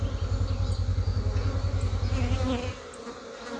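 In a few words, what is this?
honeybee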